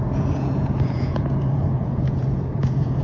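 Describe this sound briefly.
Steady low outdoor rumble.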